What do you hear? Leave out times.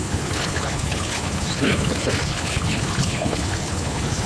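Pond water splashing and dripping as a multi-pronged fishing spear carrying a speared snakehead is pulled up through water hyacinth.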